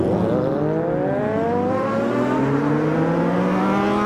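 Motorcycle engine accelerating, its pitch dipping briefly about half a second in, then climbing steadily for several seconds.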